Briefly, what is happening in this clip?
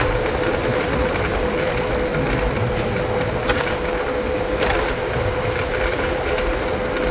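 Steady rolling and wind noise from a bike riding along a city street, with a constant hum under it and a few brief clicks or rattles.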